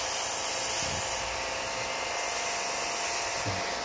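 Gravity-feed airbrush hissing as it sprays orange paint onto a plastic model car body, in two spells of a second or so with a short break between, as the trigger is pressed and released. A faint steady hum runs underneath.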